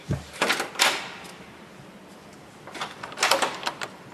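A wooden door with a round metal knob being handled: a low thump just after the start, sharp clicks of the latch and knob around a second in, and another run of clicks about three and a half seconds in.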